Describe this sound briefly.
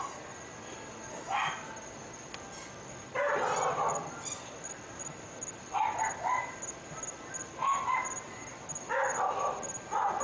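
Dogs barking in short, separate barks at irregular intervals, some singly and some in quick runs of two or three. A steady high-pitched tone runs underneath.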